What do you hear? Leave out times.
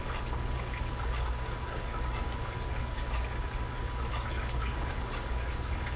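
Steady low electrical hum with a thin steady high tone above it, the background noise of the recording.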